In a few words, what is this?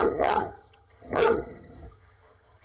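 dog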